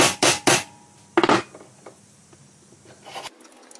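A mallet rapping the drill press chuck to seat it on the spindle taper: four sharp knocks in quick succession, then one more about one and a half seconds in.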